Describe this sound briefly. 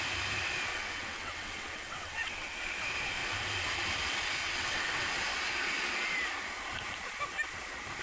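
Steady wind rumbling on the action camera's microphone in flight under a tandem paraglider, with a faint high wavering tone rising and falling above it.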